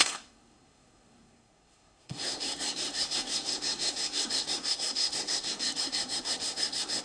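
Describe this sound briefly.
An abrasive strip is pulled back and forth, shoe-shine style, across a steel pocket-knife part clamped in a vise.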